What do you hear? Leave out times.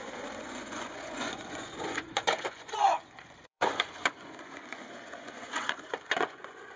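Skateboard wheels rolling on rough asphalt, with sharp wooden clacks of the board popping, hitting the concrete curb and landing several times.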